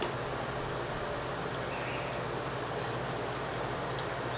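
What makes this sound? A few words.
cleaver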